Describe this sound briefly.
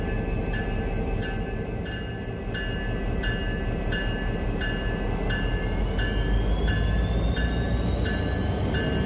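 Diesel freight locomotive running close by, its engine rumbling steadily with a whine that slowly rises and falls, while its bell rings in a steady rhythm.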